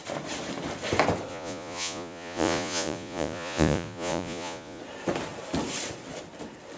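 Bare feet shuffling and stepping on training mats, with the rustle of gi cloth as two partners grip and pull at each other. There is a scatter of short dull knocks, the loudest about three and a half seconds in.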